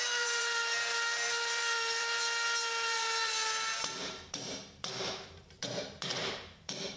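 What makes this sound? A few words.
rotary tool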